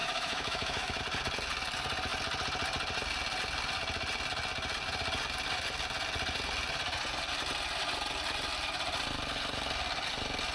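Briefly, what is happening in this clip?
Trabant's air-cooled two-stroke twin engine running steadily, on its first run after more than 30 years laid up.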